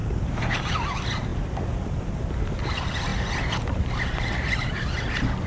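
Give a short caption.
Steady low rumble of wind and water around a kayak.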